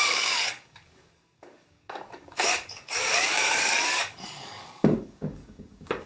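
Cordless drill-driver with a socket bit run in two bursts of about a second and a half each, its motor whine rising and then falling, as it backs out a bolt on the motorcycle frame. A few knocks and clatter of parts being handled near the end.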